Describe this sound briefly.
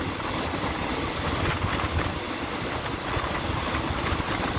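Passenger train running along the line, heard from on board: a steady rumble of wheels on rail with a rushing noise of air.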